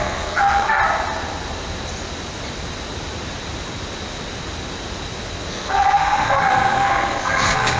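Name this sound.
beagle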